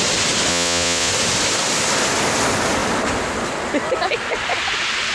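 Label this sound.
sea surf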